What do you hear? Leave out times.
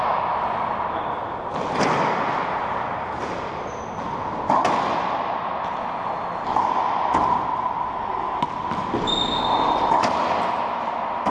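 A hollow rubber racquetball is struck by racquets and smacks off the walls and floor of an enclosed court. The sharp, irregular pops each ring with a hard echo. Short high squeaks of sneakers on the hardwood floor come in between the hits.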